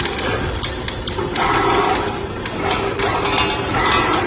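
Automatic screw-fastening machine at work: the gantry motors and servo screwdriver run in repeated short bursts a second or so apart, over a steady low background noise.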